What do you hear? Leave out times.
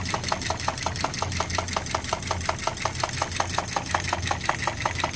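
Homemade Stirling engine, built from aluminium-can cylinders with a steel-wire crankshaft and connecting rods and a compact-disc flywheel, running steadily on its heat source.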